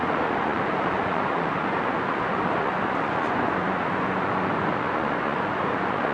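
Steady outdoor city background noise, an even rushing hum, with a faint low drone coming in about three and a half seconds in.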